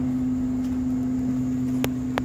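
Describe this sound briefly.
Steady electrical hum of a snack vending machine.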